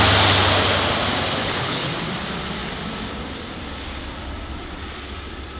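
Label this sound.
turboprop aircraft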